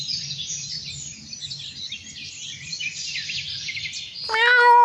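Many birds chirping and twittering as a forest ambience, over a faint low rumble. About four and a half seconds in, a loud steady pitched tone, rising slightly, cuts in and stops abruptly.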